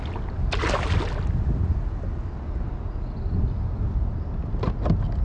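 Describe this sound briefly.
A hooked snook splashing and thrashing at the water's surface beside a kayak.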